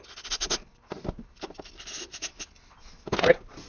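A click, then a few short bursts of hiss as the passages of a Stihl FS45C trimmer's carburetor are blown through to clear out jammed debris and old-fuel crud.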